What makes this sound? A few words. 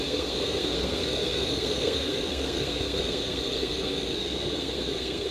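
wind noise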